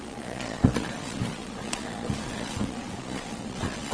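Hands mixing and kneading a crumbly dough of flour, oil and water in a glass bowl: irregular soft squishing and rubbing, with one sharp knock about a second in.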